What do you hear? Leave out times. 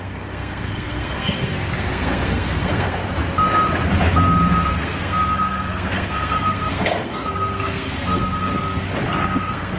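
Diesel engines of heavy construction equipment and trucks running.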